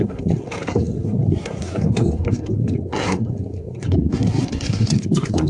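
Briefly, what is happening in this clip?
Water sloshing and splashing close by, with frequent sharp knocks and scrapes.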